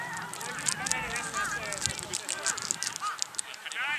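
Several players' voices shouting and calling across an open football field, overlapping at a distance.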